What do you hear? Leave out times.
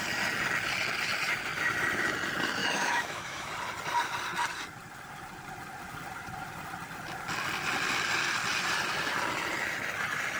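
Bandsaw cutting through a pine board, the blade rasping through the wood over a steady whine. The cutting noise falls away a few times, leaving the saw running more quietly before the next cut.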